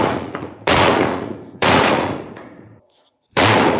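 Four hammer blows on a sheet-metal motorcycle fender lying on a metal worktable, each a sharp bang followed by a metallic ring, about a second apart. The blows are knocking a row of dents into the fender.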